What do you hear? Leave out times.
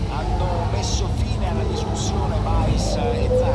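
Steady low rumble of idling vehicle engines, with indistinct voices in the background.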